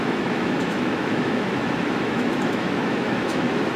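Steady room noise: an even, fan-like hum and hiss with no change, and a few faint high ticks.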